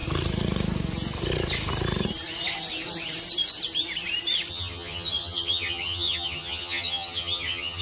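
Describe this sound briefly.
Rainforest ambience: a steady high insect drone with scattered bird chirps.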